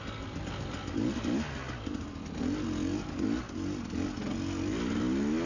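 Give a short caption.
Dirt bike engine revving up and down over and over.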